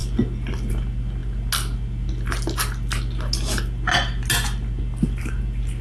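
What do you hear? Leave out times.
Close-miked sounds of eating with the fingers from a plate: scattered short clicks and clinks of hand, food and plate, with chewing and lip smacks between. A steady low hum runs underneath.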